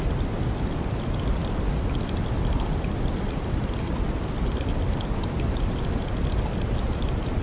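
A steady rushing noise, strongest at the low end, with faint scattered high ticks through it.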